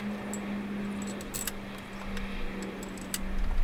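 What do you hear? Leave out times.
Steel cylinder-head bolts for a Ford Pinto engine clinking as they are handled and slotted into the bolt holes: a scatter of light metallic clicks.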